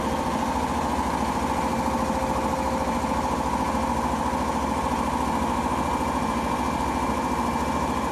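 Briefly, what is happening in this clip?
JR East 485-series electric train standing at the platform, its underfloor equipment running with a steady hum and a whine held at a few fixed pitches.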